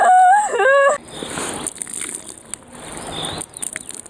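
An elderly woman wailing in staged crying: long drawn-out notes that rise, hold and break off over about the first second, then fade into faint background hiss.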